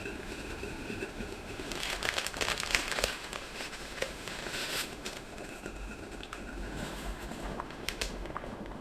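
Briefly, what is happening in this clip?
Kitchen sounds of noodles cooking in a glass pot on the stove: a faint steady whine and hum.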